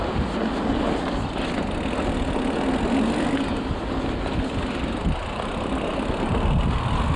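Mountain bike rolling fast down a dirt trail: a steady rumble of wind on the microphone and tyres on dirt. A few knocks as the bike hits bumps, about five seconds in and near the end.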